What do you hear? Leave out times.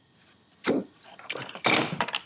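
Small metal turbocharger parts being handled.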